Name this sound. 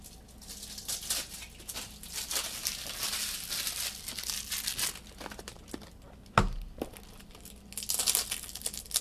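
plastic packaging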